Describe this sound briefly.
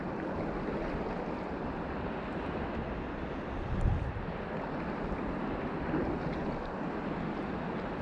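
Shallow river current rippling and rushing around a whitewater kayak, a steady watery hiss.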